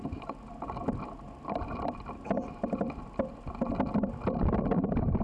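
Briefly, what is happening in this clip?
Wind rumble and rattling knocks picked up by a handlebar-mounted camera on a moving bicycle riding over pavement.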